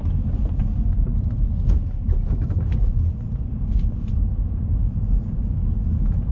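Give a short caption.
Alfa Romeo 159 driving: a steady low rumble of engine and road noise.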